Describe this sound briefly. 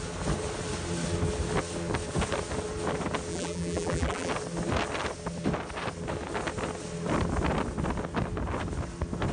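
A small motorboat's engine running steadily at speed, with wind buffeting the microphone and water splashing and slapping against the hull.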